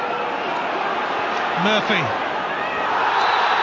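Football stadium crowd noise, a steady roar under TV commentary, swelling about three seconds in as a challenge goes in.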